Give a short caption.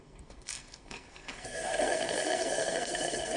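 A person drinking from a plastic cup.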